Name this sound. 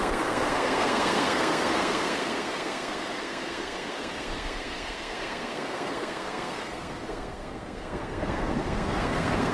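ocean waves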